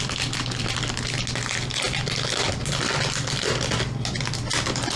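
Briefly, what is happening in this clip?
Foil wrapper of a Pokémon trading card booster pack crinkling as it is torn open and handled by hand.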